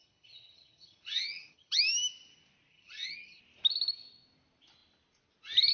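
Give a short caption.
A small finch calling.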